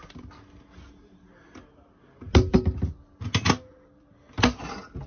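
Clicks and knocks of interior fittings in an RV camper van being handled, likely latches and cabinet doors opened so they stay up, in three short clusters about a second apart.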